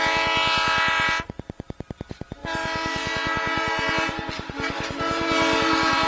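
Locomotive air horn sounding a chord of several tones, in two blasts: a short one of about a second and a half, then after a brief break a long one of about four seconds.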